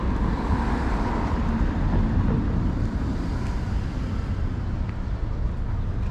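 Road traffic passing on a street, a steady rushing noise with a low rumble.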